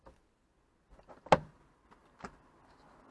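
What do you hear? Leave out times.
Ford StreetKa's manual soft-top roof latch and frame being worked by hand.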